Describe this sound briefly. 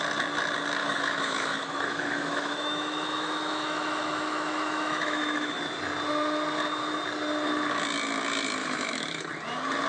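Electric mixer running steadily, beating eggs into creamed butter and sugar for cupcake batter.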